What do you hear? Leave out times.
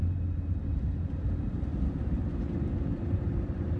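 Airliner's jet engines at takeoff power heard from inside the cabin.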